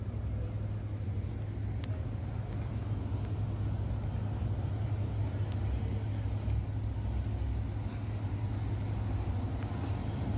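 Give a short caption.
Tugboat's diesel engine running with a steady low rumble.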